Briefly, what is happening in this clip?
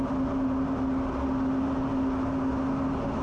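F-16 cockpit noise in flight: a steady drone of engine and rushing air with a constant low hum.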